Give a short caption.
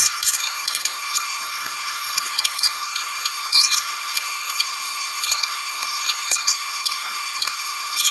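Close-up eating sounds: a fork clicking and scraping on a plate and many small sharp mouth clicks from chewing, scattered irregularly over a steady high hum.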